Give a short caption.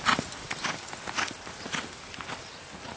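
Hoofbeats of a reining horse.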